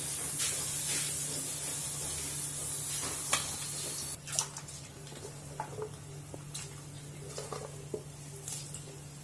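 Potato fries deep-frying in oil in an iron kadai: a steady sizzle with scattered clicks and knocks of utensils against the pan, over a steady low hum. The sizzle turns quieter about four and a half seconds in.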